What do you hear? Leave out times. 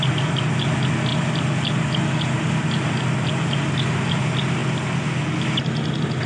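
Drum concrete mixer running steadily: a constant engine hum with the rough churn of the turning drum.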